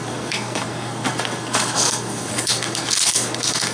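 Trading cards being handled and sorted by hand: a run of sharp clicks and rustles of card stock that grows busier in the second half, over a low steady hum.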